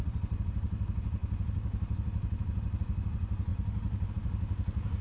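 Side-by-side UTV engine idling steadily, a low, evenly pulsing run.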